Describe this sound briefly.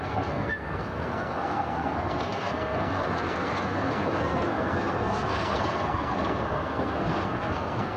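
Amsterdam city trams running on street track: steady rolling noise of steel wheels on rails.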